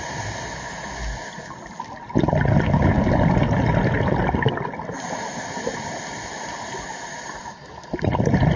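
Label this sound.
scuba regulator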